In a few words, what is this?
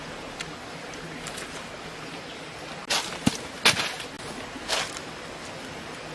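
fruit crunch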